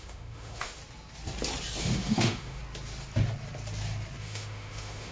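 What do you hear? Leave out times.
Scattered knocks, clicks and rustles of things being handled in a small room, irregular and widely spaced, over a faint low hum.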